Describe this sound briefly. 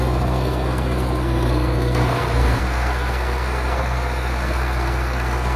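Zetor 6211 tractor's diesel engine running steadily under load while pulling a plough.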